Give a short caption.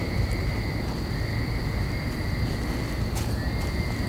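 Night insects, crickets among them.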